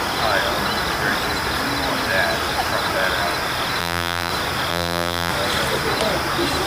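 Insects chirping in a steady pulsing rhythm, high-pitched, with faint distant voices underneath.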